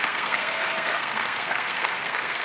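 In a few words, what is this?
audience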